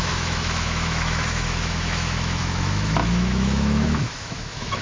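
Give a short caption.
Vehicle engine running steadily while driving along a muddy track.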